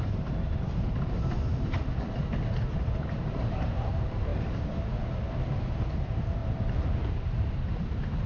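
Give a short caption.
Wind buffeting the microphone of a walking camera, a steady low rumble.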